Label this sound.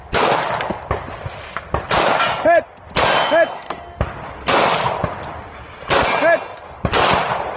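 gunshot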